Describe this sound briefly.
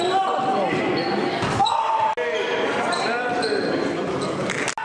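Live game sound in a gymnasium: a basketball being dribbled on a hardwood court, sneakers squeaking, and players' voices ringing in the large hall.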